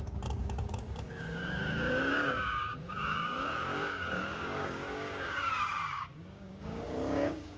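Dodge Challenger doing a burnout: its rear tyres squeal in a long, wavering screech over the V8 engine revving, with a couple of abrupt breaks in the sound.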